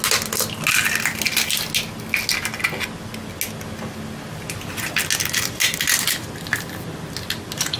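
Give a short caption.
Eggshells cracking and being pulled apart as eggs are separated, the white dripping from the shell: four clusters of sharp crackles and clicks.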